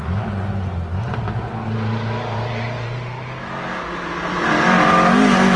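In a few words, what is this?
rally car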